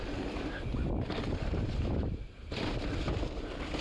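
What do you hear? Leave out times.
Wind rushing over the microphone of a camera riding on a Rockrider AM100 hardtail mountain bike descending a trail, mixed with its tyres rolling over dry leaves and dirt.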